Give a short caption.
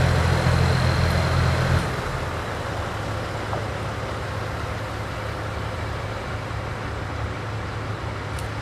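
JR Central KiHa 85 series diesel railcars idling at a standstill, with a steady low drone from their Cummins diesel engines.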